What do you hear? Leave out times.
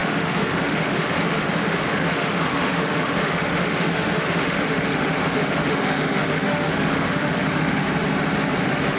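358-cubic-inch small-block Chevrolet race engine running on an engine dynamometer.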